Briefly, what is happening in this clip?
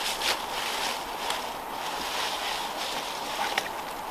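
Climbing line being pulled up through a tight tree crotch, the rope scraping and clicking against the bark in a run of short irregular jerks. The rasp tells of a tight crotch gripping the line.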